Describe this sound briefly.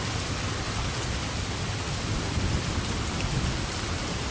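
Steady rain.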